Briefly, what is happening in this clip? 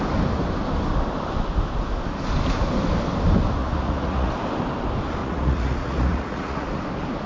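Small surf breaking and washing up a sandy beach, a continuous rush of water that swells now and then, with wind buffeting the microphone.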